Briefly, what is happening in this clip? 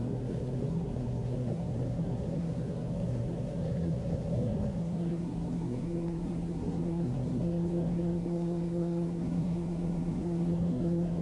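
Titan Tornado light aircraft's engine droning steadily in the cockpit, muffled so that only its low tones come through.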